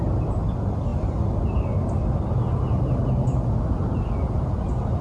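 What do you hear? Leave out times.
Songbirds chirping faintly in short, repeated calls.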